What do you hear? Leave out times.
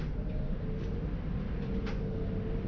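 Volvo B7R bus's diesel engine and ZF EcoLife automatic gearbox running as the bus drives, heard on board: a steady drone and road noise, with a whine that rises and falls now and then.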